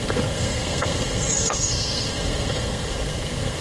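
Outdoor background noise with a bird giving a short falling run of high chirps, and two sharp clicks about a second and just under two seconds in, the second much louder.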